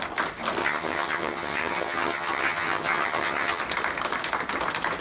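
Audience applauding: a sharp knock right at the start, then many hands clapping, building within about half a second into steady, dense applause.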